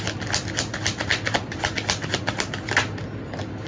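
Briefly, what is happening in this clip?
A large deck of tarot cards being shuffled by hand.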